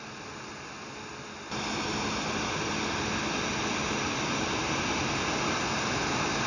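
Steady rushing noise of a combine harvester at work, stepping up sharply in level about two seconds in and dropping back near the end.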